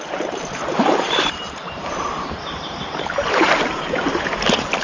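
Water sloshing and splashing over the creek's flow as a large hooked brown trout thrashes on the line, with irregular small splashes that grow busier after the middle.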